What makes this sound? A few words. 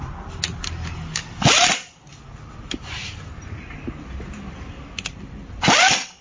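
power tool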